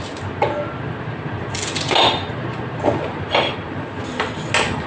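Kitchen handling at a stainless steel mixer-grinder jar: a handful of separate light clinks and knocks, the loudest about two seconds in.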